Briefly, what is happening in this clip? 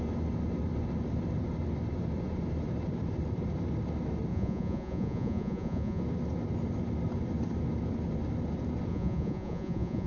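Steady cabin noise of a jet airliner climbing after takeoff: constant engine roar and rushing air heard from inside the cabin, with a faint steady hum underneath.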